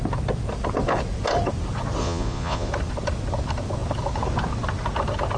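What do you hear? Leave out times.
Steel tools and parts clinking now and then as a sawmill axle is pinned in place with a shoulder bolt.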